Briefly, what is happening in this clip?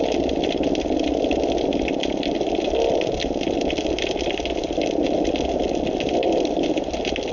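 Underwater platform's motor running steadily, heard underwater as a muffled mechanical whir with a low hum beneath, overlaid by a constant fine crackle of small clicks.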